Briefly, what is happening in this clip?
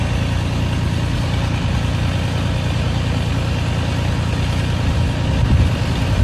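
An engine running steadily at a low, even drone.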